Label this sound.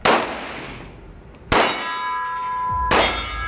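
pistol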